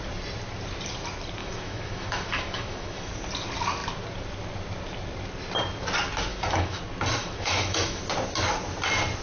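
Tomato masala cooking in a steel kadhai with a faint hiss and a few soft pops. About five and a half seconds in, a steel spatula starts stirring it, scraping and clanking against the pan, with two louder knocks near the end.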